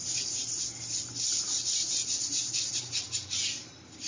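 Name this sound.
scrubbing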